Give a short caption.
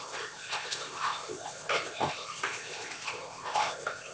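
Wooden spatula stirring chicken pieces in a thick, wet masala in an earthenware pot.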